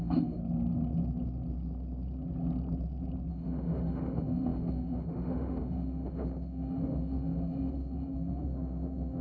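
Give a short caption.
Steady rumble and hum of a bicycle rolling over pavement, picked up through a handlebar-mounted action camera.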